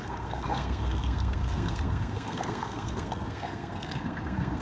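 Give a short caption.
Choppy river water sloshing and lapping against a canoe's hull as it is paddled, with small paddle splashes, over a steady low rumble of wind on the microphone.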